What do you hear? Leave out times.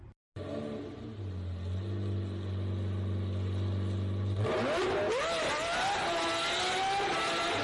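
A Nissan GT-R R35's twin-turbo V6 revs up as the car accelerates.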